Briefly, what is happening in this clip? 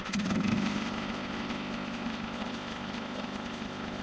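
Portable generator engine running.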